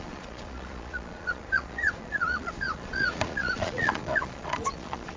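Puppies whimpering and yipping: a run of short, high-pitched whines, several a second, starting about a second in, with a few sharp clicks among them.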